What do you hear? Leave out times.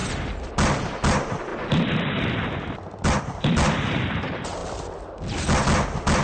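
Gunfire.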